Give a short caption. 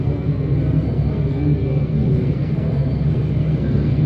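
Steady low engine rumble, with faint voices underneath.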